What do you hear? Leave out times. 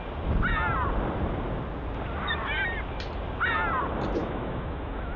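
Gulls calling.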